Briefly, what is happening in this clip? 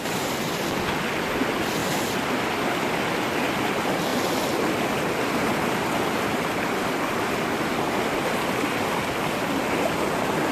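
Fast-flowing mountain river rushing over rocks: a steady, even rush of water close to the microphone.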